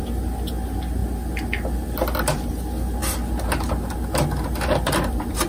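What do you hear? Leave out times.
Scattered small clicks and taps from a plastic boombox cabinet being handled as a heated knife blade is worked into its seam to cut a stuck screw post.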